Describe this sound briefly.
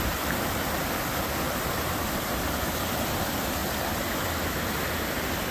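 Steady rush of a mountain creek's water cascading into a pool.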